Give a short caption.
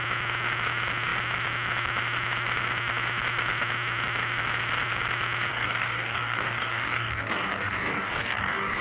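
Steady loud rush of wind and road noise on the microphone of a moving vehicle, with a steady low engine hum underneath.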